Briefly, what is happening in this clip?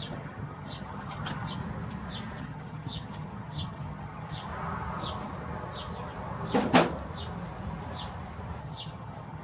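Light clicks and rustles of thin wire being handled and snipped with pliers.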